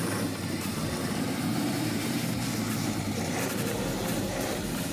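A car engine running steadily nearby with a low rumble.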